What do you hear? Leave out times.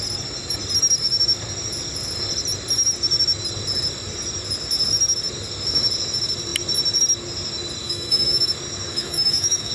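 Crickets chirping steadily in a constant high trill.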